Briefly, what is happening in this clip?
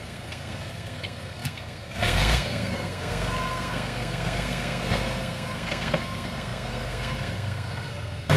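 SAME Laser 110 tractor's diesel engine working under load while dragging logs uphill.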